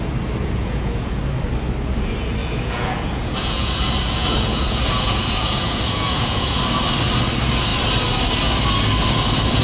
Soundscapes > Urban
Sitio de construccion desde la ventana, a 50m. Construction site from my window, about 50m away Recorded on Zoom F6 with Behringer C2 pair on ORTF